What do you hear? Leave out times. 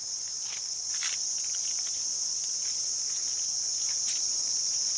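Insects buzzing steadily at a high pitch.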